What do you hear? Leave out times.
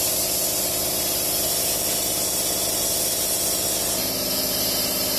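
150 W CO2 laser cutting machine running while it cuts wood: a steady hum of fans and pumps with an airy hiss.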